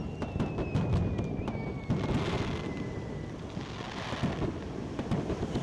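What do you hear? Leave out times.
Fireworks going off in a rapid string of sharp bangs and crackles over a continuous low rumble.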